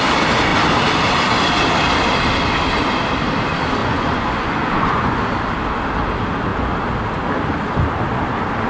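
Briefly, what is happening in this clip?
Freight train of empty container flatcars passing close by, its wheels clacking over the rail joints with a steady rushing rumble.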